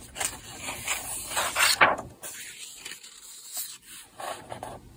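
A few faint rustles and scrapes of paper as a page of a paperback coloring book is turned and a hand brushes across it.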